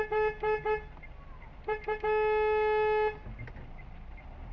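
Car horn honking: a run of short toots, then a long steady blast of about a second, over the low hum of a car driving.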